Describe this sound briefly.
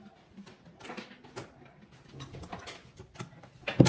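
Irregular knocks and clunks of a wooden drawer box being handled and fitted, with light scraping between them.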